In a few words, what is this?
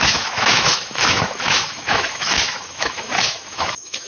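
footsteps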